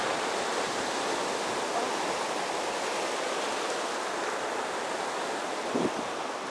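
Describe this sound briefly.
Small surf waves washing in over the sand at the water's edge.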